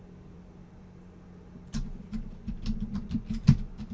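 Computer keyboard keys being typed as a password is entered, a run of quick separate clicks starting about two seconds in, after a quiet start.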